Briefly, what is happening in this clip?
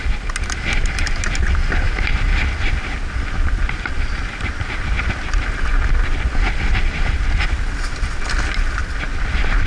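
Mountain bike riding fast down a dirt trail: a continuous rumble of tyres on dirt and wind with the bike rattling, broken by a few sharp knocks over bumps.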